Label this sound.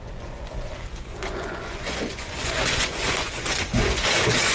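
plastic bag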